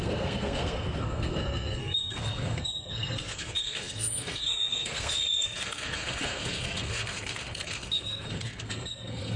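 Double-shaft shredder running under load, its steel blades grinding up a pedestal fan with a steady low rumble and crunching of plastic and metal. Short high-pitched metallic squeals come again and again from about two seconds in.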